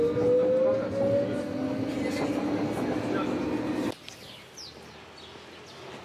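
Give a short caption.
Berlin U-Bahn train pulling away from a station, heard from inside the carriage: the traction motors' whine climbs steadily in pitch over a lower steady hum as the train accelerates.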